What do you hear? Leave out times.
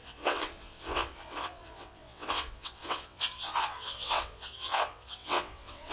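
A slate pencil being bitten and chewed close to the microphone.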